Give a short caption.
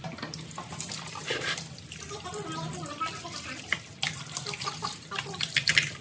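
Kitchen tap running into a plastic basin of water while hands scrub and rinse raw pork.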